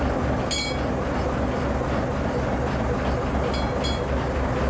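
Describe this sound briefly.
Small diesel shunting locomotive's engine running steadily while it slowly hauls an electric locomotive over the rails.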